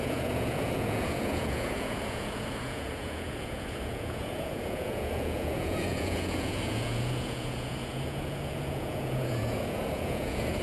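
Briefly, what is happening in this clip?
Motor vehicles driving past one after another, their engines and tyres rising and fading as each one goes by.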